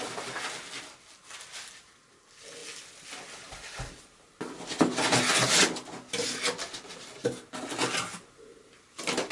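Bubble wrap and cardboard packing rustling and scraping as items are handled and lifted out of a cardboard box, in irregular bursts, loudest about four and a half to five and a half seconds in.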